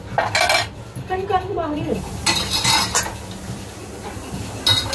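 Stainless-steel colander and pot clanking and scraping as they are handled, in three bursts: about half a second in, around two and a half to three seconds in, and near the end.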